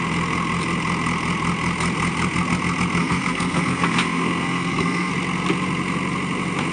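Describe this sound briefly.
JCB backhoe loader's diesel engine running steadily as the backhoe arm digs out and drags a tree.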